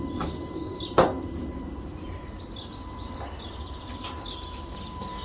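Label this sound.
plastic clip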